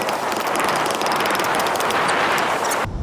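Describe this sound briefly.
Ice chisel chopping through thin, slushy ice.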